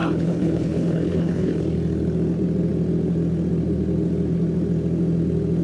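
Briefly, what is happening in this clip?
Triumph Trident 660's three-cylinder engine idling steadily just after a cold start, through a Drift Xaust full exhaust with a resonator and a short perforated tailpipe: a steady, deep rumble.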